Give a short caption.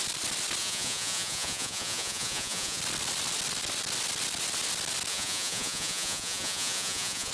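Engineless soapbox cart running fast downhill on tarmac, heard from a microphone on the cart: a loud, steady rush of wind and rolling noise with a constant crackling rattle.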